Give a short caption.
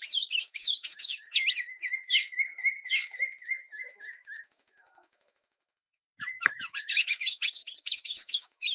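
Sayaca tanager singing: bursts of fast, squeaky twittering notes with short pauses, some phrases ending in a brief trill, over a rapid high ticking.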